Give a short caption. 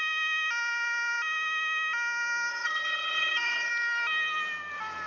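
German two-tone emergency siren (Martinshorn) on a fire brigade van, alternating steadily between a high and a low note, over the vehicle's road noise.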